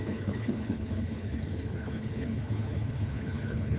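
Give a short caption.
Long CN freight train rolling past, a loud steady rumble of wheels on rails.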